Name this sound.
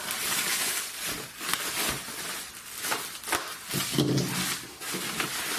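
bubble wrap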